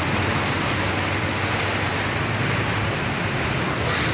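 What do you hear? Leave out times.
Heavy rain pouring onto a flooded road, a loud steady hiss, with the low run of vehicles passing through the water underneath for most of it.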